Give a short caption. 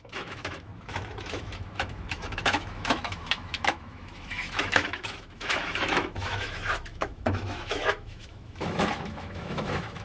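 Dry-ice-frozen sound-deadening mat cracking and snapping as it is broken off a Datsun 210's steel floor pan, with pieces clattering onto the metal.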